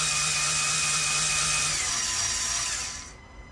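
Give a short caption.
Lego Control+ electric motor driving a Technic crawler crane's gear train and winch, reeling in the grab.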